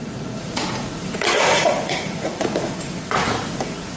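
Mostly near silence while milk is poured from a small carton into a glass mug of coffee, with a few soft knocks and clicks from handling the carton, its cap and the mug. The loudest knock comes about one and a half seconds in.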